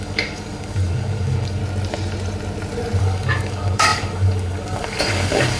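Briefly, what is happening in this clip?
A spoon stirring cluster beans and onions frying in an aluminium pressure cooker.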